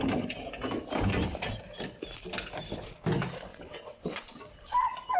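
Hunting dogs jostling close to the microphone, with sharp knocks and clicking rattles from their collars and gear, and a dog whining briefly near the end.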